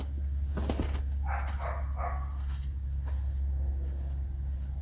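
Carbureted engine idling steadily after a timing chain replacement, a low even drone. About one and a half seconds in, three short, sharp mid-pitched sounds come quickly one after another.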